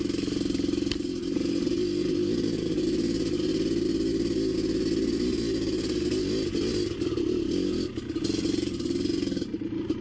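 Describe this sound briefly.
Maico 700's big single-cylinder two-stroke engine running steadily under light throttle as the dirt bike rides a rough trail, with scattered knocks and scrapes from the bike and brush.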